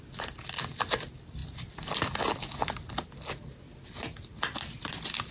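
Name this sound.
wrapper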